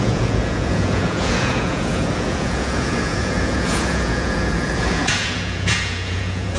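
Steady mechanical rumble and hum of an industrial workshop, with a few sharp knocks in the second half, the loudest about six seconds in.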